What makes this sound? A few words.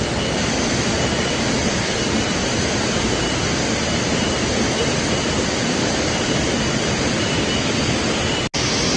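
ambient noise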